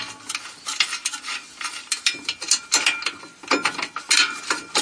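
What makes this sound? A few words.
ratchet wrench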